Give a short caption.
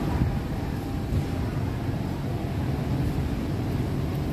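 Steady low rumbling background noise of a large factory hall, with no distinct events.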